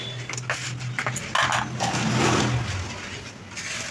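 Hands mixing dry biscuit crumbs and nuts in a bowl: faint rustling with a few light clicks, the sharpest about one and a half seconds in, over a steady low hum.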